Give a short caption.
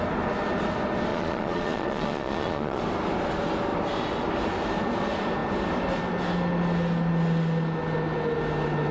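Milan Metro M5 driverless train running through a tunnel: a steady rumble of wheels on rail with a humming motor tone and a couple of brief knocks.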